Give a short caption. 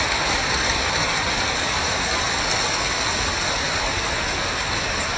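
Märklin model trains running on metal M-track: a steady, even rolling hiss of wheels on the rails.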